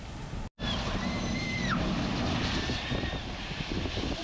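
Ocean surf rushing, with wind buffeting the microphone and a few thin, high whistling tones over it. The sound drops out briefly less than a second in.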